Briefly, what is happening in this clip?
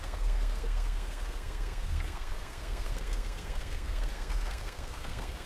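Steady rushing noise like flowing water, a stream-like ambience with a deep rumble underneath.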